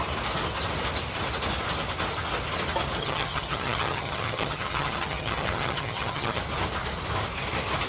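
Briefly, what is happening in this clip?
Steady outdoor noise like a rushing hiss.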